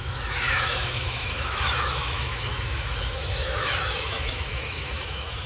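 Electric motors of Tamiya TT01 radio-controlled touring cars whining as the cars race past. The whine falls in pitch three times, about a half, one and a half and three and a half seconds in.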